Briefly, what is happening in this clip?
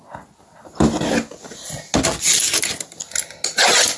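Wrapping being torn off a box of Panini Absolute football cards, in several bursts of tearing and crinkling.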